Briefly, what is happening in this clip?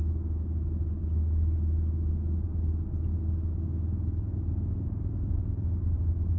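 Ford Focus RS cruising steadily, heard from inside the cabin: a steady low drone of engine and tyre noise, with a few faint clicks.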